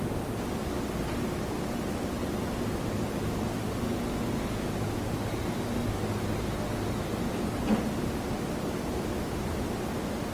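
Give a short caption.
Steady room tone.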